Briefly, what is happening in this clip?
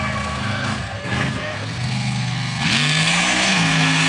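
Mega truck engines revving hard on a dirt race run.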